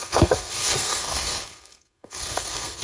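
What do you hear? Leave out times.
Plastic shopping bag rustling and crinkling as it is handled.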